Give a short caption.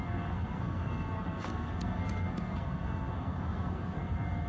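Steady low outdoor background rumble.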